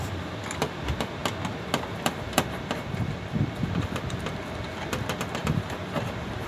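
Irregular metal clicks and taps from a hand wrench working a fastener on a galvanized steel air duct, over a steady background hum.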